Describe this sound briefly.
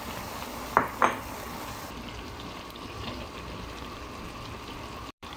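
Vegetables sizzling steadily as they stir-fry in a metal wok, with several sharp knocks of a utensil against the pan.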